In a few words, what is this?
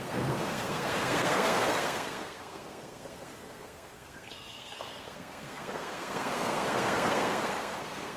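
ocean waves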